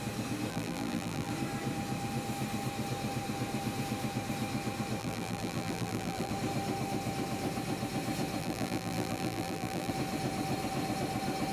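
Tobu 300 series electric train standing at the platform with its underfloor equipment running: an even, rapid chugging of about six beats a second with a steady high whine over it.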